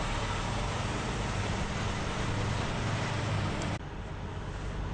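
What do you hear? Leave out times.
International semi truck's diesel engine running with a steady low drone, heard from inside the cab as the truck rolls slowly.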